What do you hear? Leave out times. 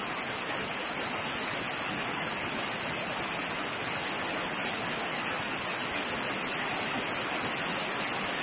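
Steady, even background hiss with nothing else standing out.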